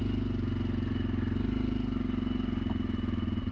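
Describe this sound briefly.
Small Polaris ATV engine running steadily at low speed as the quad is ridden up.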